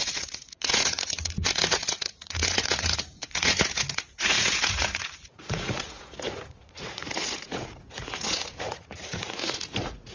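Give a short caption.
Hands squeezing and pressing slime and squishy stress balls.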